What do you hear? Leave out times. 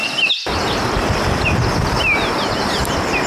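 Outdoor ambience of many small birds chirping over a steady high insect buzz.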